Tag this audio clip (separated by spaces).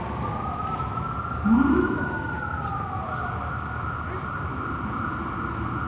atmospheric binaural cars city field-recording street-noise street-recording